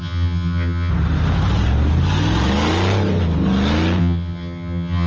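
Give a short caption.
Chevrolet Silverado pickup's engine running as the truck pulls away and accelerates.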